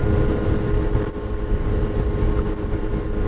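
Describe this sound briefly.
Kawasaki inline-four motorcycle engine and exhaust under way.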